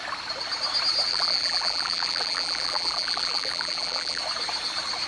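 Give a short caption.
Higurashi evening cicadas (Tanna japonensis) calling over the steady babbling of a shallow forest stream.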